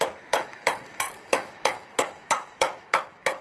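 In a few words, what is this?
hammer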